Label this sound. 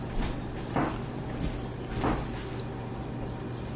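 knocks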